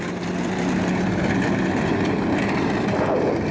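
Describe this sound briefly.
A vehicle engine running loudly and close, a steady hum under heavy noise.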